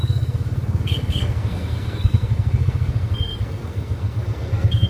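Motorcycle engine running with a fast, pulsing low rumble while riding through city traffic, with a few short high horn beeps from traffic.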